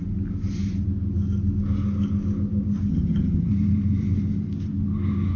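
Steady low hum in the room, with faint soft rustles as fingers pinch and position a bunch of coyote tail hair on a jig hook in the vise.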